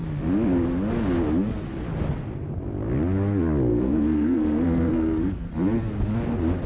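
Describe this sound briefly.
Motocross bike engine revving hard and running up through the gears, its pitch rising and falling again and again.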